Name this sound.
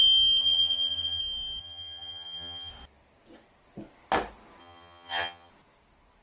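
ultrasonic cleaner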